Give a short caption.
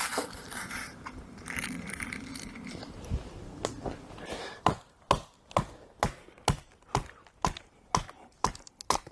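Wood being chopped.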